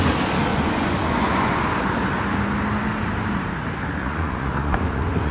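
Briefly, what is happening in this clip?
Road traffic.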